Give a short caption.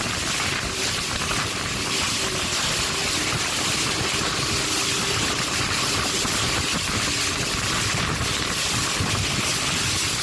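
River boat's engine running under load through rapids, with rushing white water and spray splashing against the hull and wind on the microphone.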